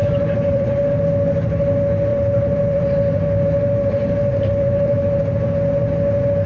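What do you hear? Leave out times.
Boat engine running steadily: a constant low rumble with a steady whine above it.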